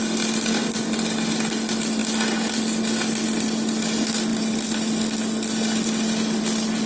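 Electric arc welding: a steady sizzling crackle with a low steady hum beneath it.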